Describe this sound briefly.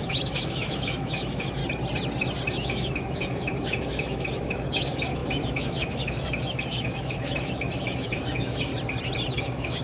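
Wild birds calling with short, quick falling whistles again and again, over a steady low hum and a high, fast-pulsing note.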